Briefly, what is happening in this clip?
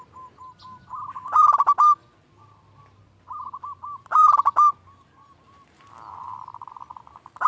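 Zebra dove (local perkutut) cooing.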